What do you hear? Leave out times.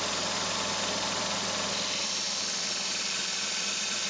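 Belt grinder running, its abrasive belt grinding the edge of a steel fire axe head to sharpen it: a steady motor hum under a dense, hissing grind.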